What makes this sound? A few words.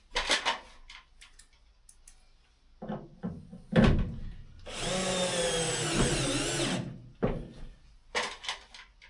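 cordless drill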